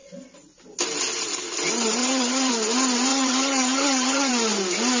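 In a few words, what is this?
mixer grinder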